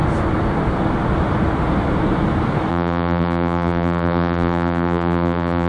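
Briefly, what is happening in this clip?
Pratt & Whitney PW2040 turbofan engines of a USAF VC-32A (Boeing 757-200) running at taxi power: a steady low rumble with a constant hum.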